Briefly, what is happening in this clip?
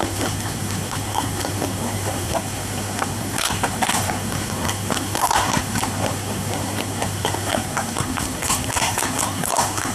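Lop-eared rabbit crunching and chewing a piece of food, in several short runs of rapid, crisp bites with pauses between them.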